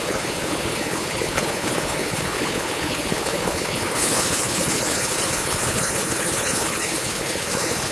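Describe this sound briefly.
Engine-driven table circular saw ripping a timber into a beam: the engine runs steadily under a high hiss of the blade cutting through the wood.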